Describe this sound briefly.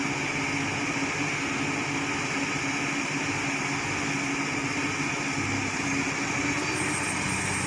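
Komatsu hydraulic excavator's diesel engine running steadily under working load, its note swelling and easing a little as the digging arm moves, with a few light knocks.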